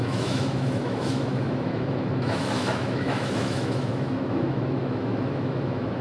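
Steady low machine hum with repeated rasping bursts as a fish scaler is worked over whole fish, scraping off the scales.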